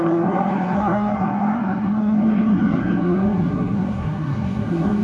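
Two muscle-car V8s, one a 1969 Dodge Coronet R/T, at full throttle accelerating away down a drag strip from the launch. The engine note holds steady, breaks briefly about four seconds in, then picks up again.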